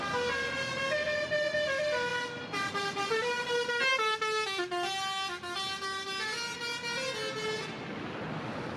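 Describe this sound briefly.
Heavy Scania trucks drive slowly past with a steady diesel engine rumble.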